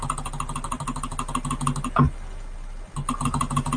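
Computer keyboard key pressed rapidly and repeatedly, clicking several times a second while paging back through presentation slides. There is a brief thump a little after two seconds and a short pause before the clicking resumes.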